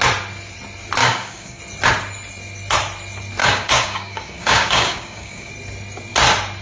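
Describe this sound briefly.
Chef's knife chopping almonds on a plastic cutting board.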